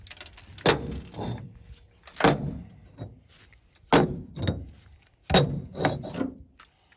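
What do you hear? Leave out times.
Hollow-cored clay bricks being set down one after another onto a stack on a pickup truck's bed liner: a string of irregular hard knocks and clunks, often coming in pairs.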